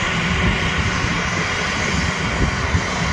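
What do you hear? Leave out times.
Jet airliner's two turbofan engines running at taxi power, a steady whine and rush as the aircraft taxis and turns close by.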